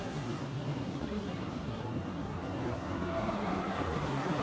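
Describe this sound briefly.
Mercedes-Benz Actros lorry's diesel engine running steadily as the truck moves slowly, heard from inside the cab along with road noise.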